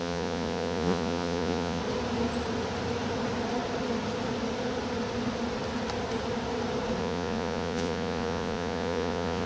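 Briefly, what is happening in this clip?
Steady buzzing of a honey bee colony in an opened hive, an even hum with no breaks.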